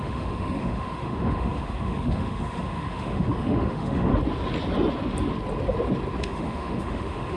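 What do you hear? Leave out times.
Wind buffeting a bike-mounted camera's microphone over the road and tyre rumble of a bicycle in motion: a steady, fluctuating low rumble. A faint steady high tone sits above it throughout, with a few light ticks.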